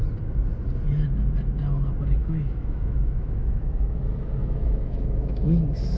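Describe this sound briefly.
Steady low rumble of a car's road and engine noise heard inside the cabin while driving, with indistinct voices talking low over it now and then.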